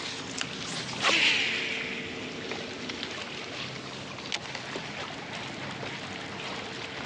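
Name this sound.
fishing reel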